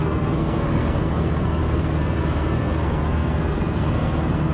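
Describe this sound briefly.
Light airplane's piston engine and propeller droning steadily, heard from inside the small cabin.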